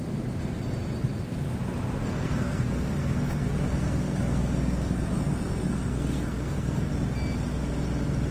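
A truck's engine running steadily at cruising speed, with tyre and road noise, heard from the moving truck.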